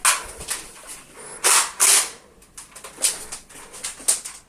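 Pump-action toy blaster being worked and fired: a handful of sharp plastic clacks and snaps, the loudest two close together about two seconds in.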